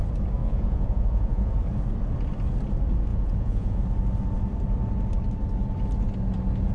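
Tractor-trailer truck cruising on the highway, heard from the cab: a steady engine drone with road noise, plus a faint steady whine through the middle.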